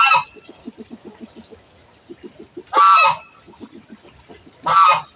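Farmyard poultry calling: three short, harsh, honking calls, one at the start, one about two and a half seconds in and one about four and a half seconds in. Faint, quick, low ticks run between them.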